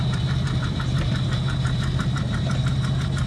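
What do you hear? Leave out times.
A farm tractor pulling a small square hay baler, engine running steadily at constant speed, with a fast, even ticking over the engine note and a steady high whine.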